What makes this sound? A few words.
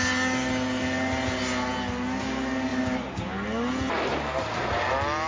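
snowmobile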